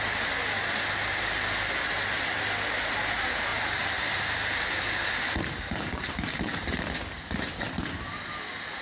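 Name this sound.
fireworks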